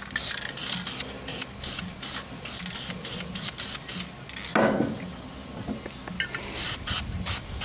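Aerosol spray-paint can sprayed through a mylar stencil in quick short bursts, about three a second, with a sharp knock about four and a half seconds in and a short pause after it before the bursts resume.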